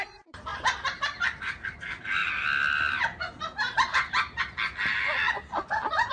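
A person laughing in short bursts while two cats spar, with one long high-pitched cry about two seconds in.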